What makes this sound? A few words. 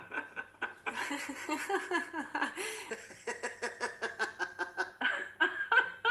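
laughter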